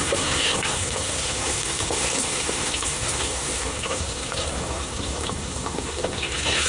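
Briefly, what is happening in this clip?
Meatballs and fish cakes deep-frying in a wok of hot oil, a steady sizzling hiss, with metal utensils clicking and scraping against the wok now and then.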